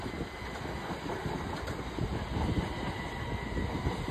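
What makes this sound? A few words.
train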